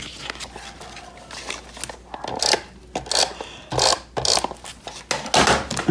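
Paper and cardstock being handled on a cutting mat: a handful of short rustles and scrapes, the loudest near the end.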